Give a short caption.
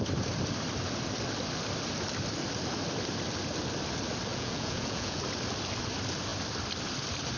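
Steady, even rush of water over a flooded road, with no change.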